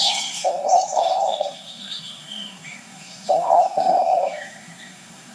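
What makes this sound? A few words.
dove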